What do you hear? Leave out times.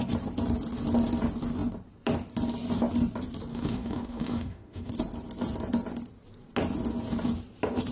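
Stone pestle crushing and grinding roasted coffee beans in a stone mortar: a continuous gritty crunching and scraping, broken by a few brief pauses.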